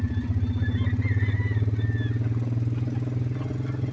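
Small engine of a ride-on farm vehicle running steadily at low speed as it drives along, with an even, rapid pulse.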